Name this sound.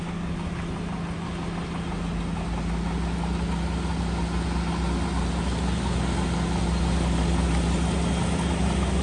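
bulldozer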